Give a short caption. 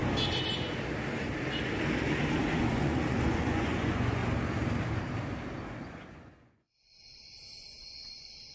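Busy street traffic.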